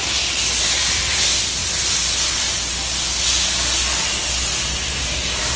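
A loud, steady hiss that cuts in suddenly and keeps going without a break.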